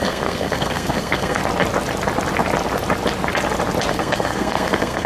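Kimchi udon stew simmering in a shallow pan, bubbling steadily with many small irregular pops.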